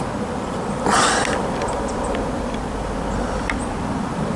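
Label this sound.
jet airliner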